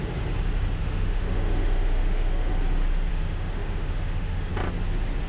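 Low, steady rumble of a running vehicle engine, swelling about half a second in and easing off again about three and a half seconds in, with one short knock about four and a half seconds in.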